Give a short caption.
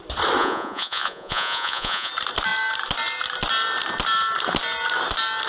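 A string of gunshots at steel targets, each hit ringing out as a metallic clang.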